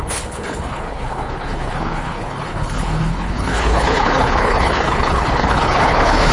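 Heavy truck engine and road noise with a low rumble, growing louder from about three and a half seconds in to a peak near the end, like a truck driving past.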